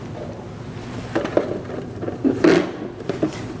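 A few light knocks and scuffs of a cardboard shipping box being handled on a lab bench, with a quiet room background.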